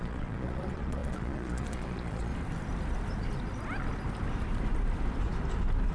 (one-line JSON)
{"title": "Neudorf Ouest, Strasbourg, France - MalrauxCygnes", "date": "2014-03-19 15:04:00", "description": "au bord de l'eau sur la presque Île Malraux, des enfants nourrissent les cygnes", "latitude": "48.57", "longitude": "7.76", "altitude": "139", "timezone": "Europe/Paris"}